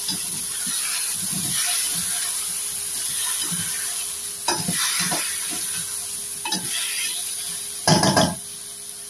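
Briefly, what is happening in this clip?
Chicken pieces and onion sizzling in a stainless steel wok as they are stirred and turned with a utensil, the stage of sautéing the chicken. Scrapes and knocks of the utensil against the pan come at intervals.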